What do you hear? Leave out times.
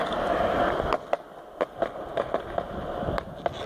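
Skateboard wheels rolling over concrete sidewalk, a steady rumble broken by a dozen or so sharp clicks at uneven intervals as the wheels cross the cracks and joints between slabs.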